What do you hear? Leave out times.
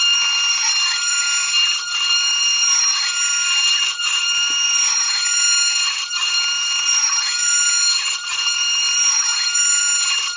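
Sainsmart Genmitsu 3018-PRO CNC router carving plywood: the spindle runs with a steady high whine as the bit cuts along the engraving path.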